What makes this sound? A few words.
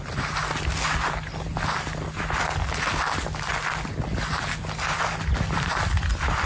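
footsteps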